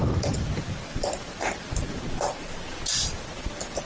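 A few faint, scattered keystrokes on a computer keyboard, with near silence between them.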